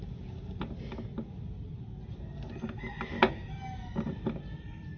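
Scattered sharp clicks of a click-type torque wrench tightening cylinder head bolts, set to 60, the loudest about three and a half seconds in. Chickens and a rooster sound faintly in the background.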